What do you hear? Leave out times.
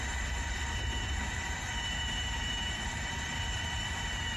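Milwaukee M18 cordless drill drilling a grease-nipple hole into a Suzuki RM250 rear suspension linkage: a few short spin-ups rising in pitch.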